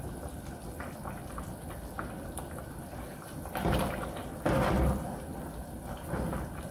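Wooden spoon stirring littleneck clams in tomato sauce in a sauté pan: a wet scrape about three and a half seconds in and a louder scrape and knock about a second later, with softer stirring after; faint before that.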